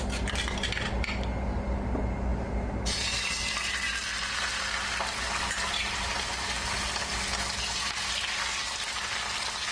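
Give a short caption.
Grouper fillets sizzling as they are laid into hot olive oil in a stainless steel pan.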